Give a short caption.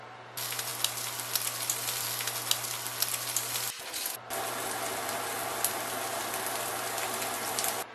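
Bell pepper rings filled with egg batter sizzling as they fry in oil in a frying pan, with scattered crackles. The sizzling comes in three stretches that start and stop abruptly, over a steady low hum.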